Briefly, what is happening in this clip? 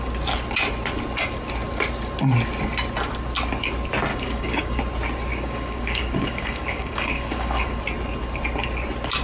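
A person chewing a mouthful of seared steak: scattered wet smacks and clicks of the mouth.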